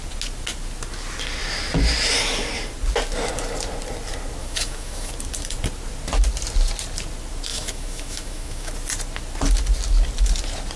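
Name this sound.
clicks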